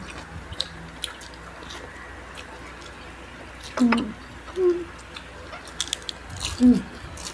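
Close-miked eating sounds: crispy fried lumpia and chicken skin being bitten and chewed, with scattered crunches and wet mouth clicks. A few brief hums from the eaters break in about four, five and seven seconds in.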